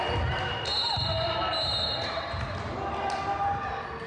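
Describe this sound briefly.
Basketball bouncing on a hardwood gym floor during play.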